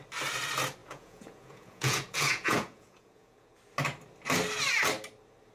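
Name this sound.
impact driver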